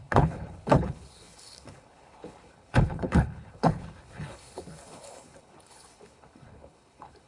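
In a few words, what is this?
thumps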